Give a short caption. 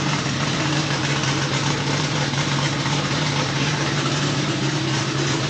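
Turbocharged Nissan Skyline R32's straight-six idling steadily.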